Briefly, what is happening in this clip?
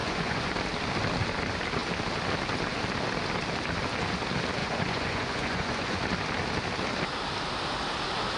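Heavy rain falling steadily in a dense, even hiss.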